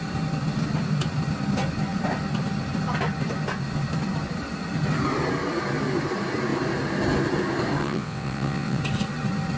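Steady low roar of a commercial gas wok stove running. A metal ladle clinks and scrapes against the wok a few times, and in the middle the wok is tipped so the fried potato and greens slide out into a steel tray.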